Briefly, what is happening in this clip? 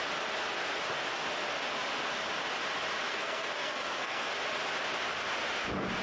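Ex-LMS Black Five 4-6-0 steam locomotive 44871 approaching under steam.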